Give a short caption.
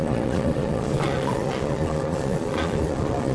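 Steady machinery noise.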